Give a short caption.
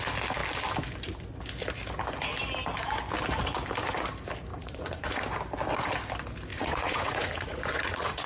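Plastic food packaging crinkling and tearing as it is opened by hand: irregular rustles broken by sharp clicks and snaps.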